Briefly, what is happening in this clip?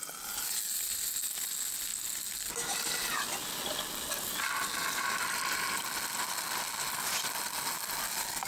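Chicken breast sizzling in oil in a small camping frying pan on a gas stove.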